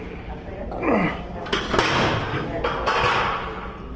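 Sharp metallic clanks of gym weight equipment, two close together about two seconds in, amid voices and a rush of noise.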